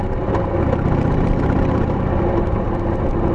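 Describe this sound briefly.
Harley-Davidson Sportster 883's air-cooled Evolution V-twin running under way, its exhaust going out through a tapered muffler with the baffle fitted.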